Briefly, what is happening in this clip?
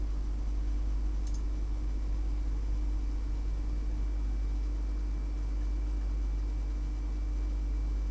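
Steady low electrical hum with hiss, unchanging throughout, with a dozen or so faint sharp clicks scattered through it.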